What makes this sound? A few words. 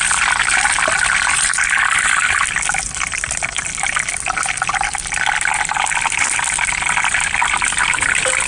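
frying oil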